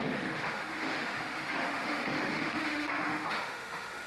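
A wooden chair set down on a stage floor with a sharp thump, followed by scattered knocks and footsteps as actors move about and sit down, over a faint steady hum.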